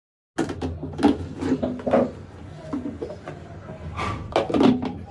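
Black plastic commode bucket and its lid being handled and lifted out of the chair frame: a run of clacks, knocks and rattles that begins a little under half a second in, loudest near the end.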